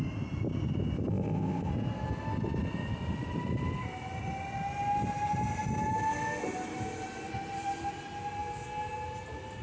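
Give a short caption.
NS VIRM double-decker electric train, unit 9506, moving past and pulling away: a heavy rumble of wheels on rail with many short knocks, under a whine from the traction drive that climbs slowly in pitch as the train gathers speed.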